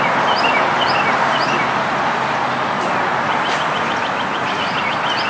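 Small birds chirping over steady background noise. A few spaced two-note chirps come in the first couple of seconds, then a quick run of short notes about two-thirds of the way through.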